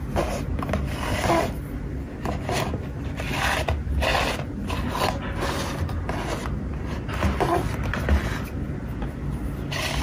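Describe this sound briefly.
Small plastic Q posket petit figure being handled and turned on a tabletop: its plastic base scrapes and slides on the table and fingers rub over it, with a few light knocks.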